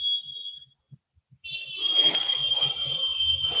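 A steady high-pitched whine that breaks off about a second in and comes back after a brief gap, with a faint hiss beneath it.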